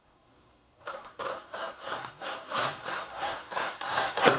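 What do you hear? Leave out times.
A large knife sawing back and forth through a foam pool noodle.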